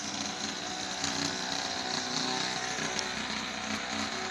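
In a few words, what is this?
pocket bike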